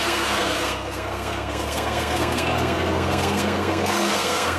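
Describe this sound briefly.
1951 Case V series tractor's four-cylinder engine running steadily.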